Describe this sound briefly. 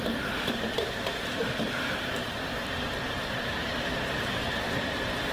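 Strong gas wok burner running with a steady, loud rushing noise while vegetables sizzle in the wok and a ladle stirs them.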